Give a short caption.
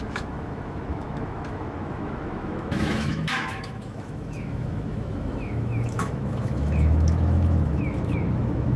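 Oden broth being ladled in a steel stockpot.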